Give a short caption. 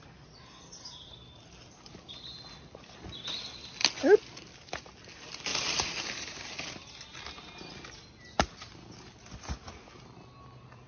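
Footsteps and rustling through woodland undergrowth.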